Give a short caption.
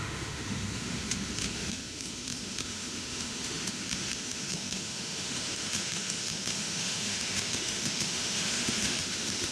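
N gauge model trains running on sectional track, wheels clicking rapidly and irregularly over the rail joints.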